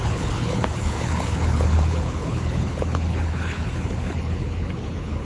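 Low, steady rumble of road traffic, swelling briefly about two seconds in.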